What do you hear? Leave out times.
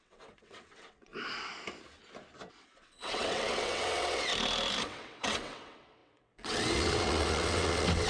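Scattered clatter and knocks of wood and metal parts being handled.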